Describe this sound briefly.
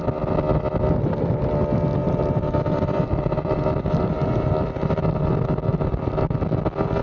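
Yamaha R1M's inline-four running through an SC Project exhaust while riding at fairly steady revs.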